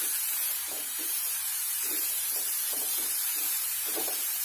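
Vegetables frying in butter in a kadhai with a steady sizzling hiss, while a hand masher mashes them against the pan with soft thuds about twice a second.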